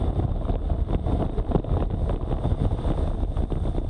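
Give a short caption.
Heavy wind buffeting on the microphone of a road-bike-mounted action camera, a steady low rushing noise from the airflow as the bike freewheels at about 50–60 km/h.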